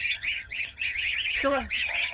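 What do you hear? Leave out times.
A group of goslings peeping without pause, many rapid high calls overlapping.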